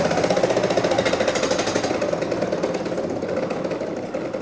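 Game-show prize wheel spinning, its pegs clicking rapidly against the pointer in a fast run of ticks that slowly fades.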